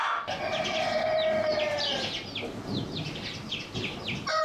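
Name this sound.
rooster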